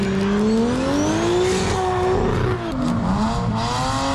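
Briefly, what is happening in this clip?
Drift car engine revving hard at the limiter range.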